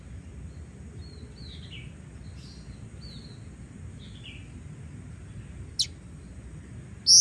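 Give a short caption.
Female black-winged flycatcher-shrike calling.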